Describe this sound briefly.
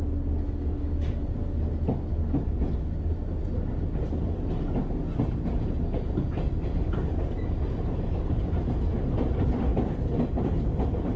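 Running sound inside the motor car of a JR West 103 series electric train: a steady, loud rumble of wheels on rail with irregular clicks of rail joints.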